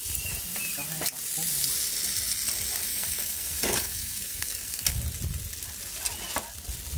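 Marinated, pre-boiled pig head halves sizzling on a wire grill over charcoal, with a few sharp pops. The sizzle is the basting marinade drying on the hot meat, the sign that the roasting is nearly done.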